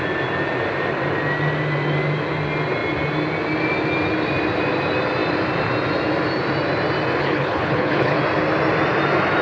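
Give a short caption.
Jet engines of a Hawker Siddeley Trident airliner spooling up before takeoff.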